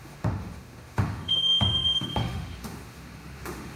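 Dull thuds of a basketball being bounced and players' feet landing on the floor, four strong ones in the first two and a half seconds. A steady high-pitched beep starts about one and a half seconds in and lasts over a second.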